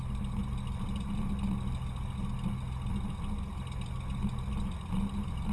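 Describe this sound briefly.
Cessna 172's piston engine and propeller running at low taxi power, the engine note swelling and easing a little, with a few brief knocks from the wing-mounted camera.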